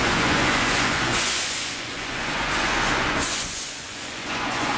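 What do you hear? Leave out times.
Steady loud din of a hot-rolling section mill making angle steel: rolling stands running with a low hum while cooling water sprays hiss onto the red-hot steel and flash to steam.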